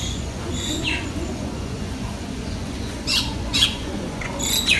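Birds calling: a few faint chirps in the first second, one sliding down in pitch, then a run of louder, sharp chirps from about three seconds in.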